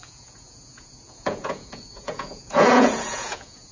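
Cordless drill with a socket spinning out a bolt in one short run of just under a second, about three seconds in, after a few light clicks of the socket going onto the bolt. Crickets chirp faintly throughout.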